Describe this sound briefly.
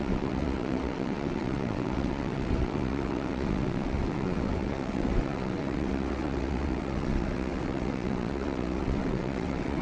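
Steady low rumble of moving air on the phone's microphone, with a faint steady hum underneath.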